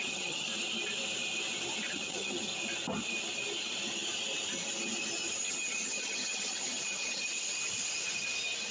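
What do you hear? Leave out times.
Belt-driven band saw mill running and cutting timber: a steady high hiss and whir, with three sharp clicks spread through it.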